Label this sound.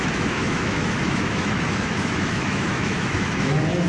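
applause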